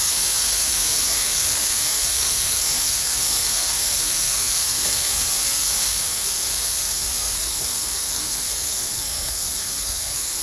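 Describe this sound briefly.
Stage fog machine blowing fog.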